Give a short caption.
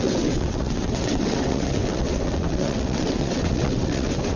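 Passenger train running along the track, a steady loud rumble and rattle of the carriage and its wheels on the rails, heard at an open carriage window.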